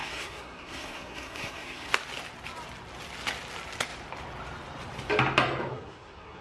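Plastic wrap crinkling and tearing as metal creeper parts are unwrapped, with light clicks and knocks of the parts. About five and a half seconds in, a metal tube frame is set down on the steel creeper deck with a louder clunk that rings briefly.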